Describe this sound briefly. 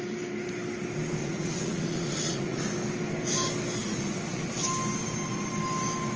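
Automatic tunnel car wash heard from inside the car: a steady machinery hum under water spray hissing against the glass and body in irregular surges, with a few sharp knocks.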